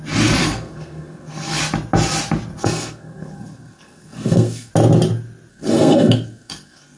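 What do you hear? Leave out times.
A ceramic plate is slid, scraped and knocked on a wooden cutting board in a few short bursts.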